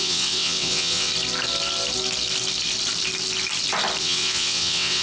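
Beef burger patties sizzling in hot grease in a cast-iron skillet, a steady hiss with fine crackles, the cheese slices melting on top as they finish cooking.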